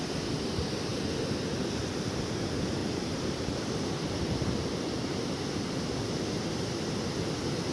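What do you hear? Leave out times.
Muddy floodwater pouring through a dam's open radial spillway gates and down the concrete spillway chute: a steady, loud rush of water. The dam is releasing floodwater after heavy typhoon rains.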